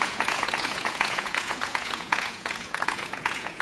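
Audience applauding, with many irregular hand claps.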